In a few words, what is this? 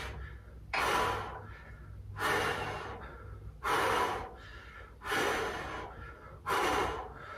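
breathing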